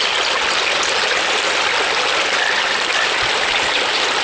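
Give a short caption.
Steady running water.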